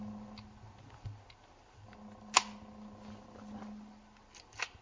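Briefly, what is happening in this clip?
Scattered sharp metallic clicks from a shotgun being handled.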